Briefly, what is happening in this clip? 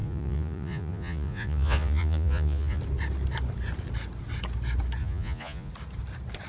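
Small dog walking in a four-wheeled dog wheelchair cart on a concrete sidewalk: scattered light clicks and rattles from the cart's frame and wheels and the dog's movement, over a low rumble.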